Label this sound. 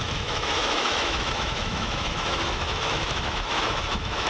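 truck engine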